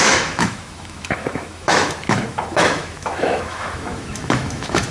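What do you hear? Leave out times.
Paintball markers firing single shots and short strings.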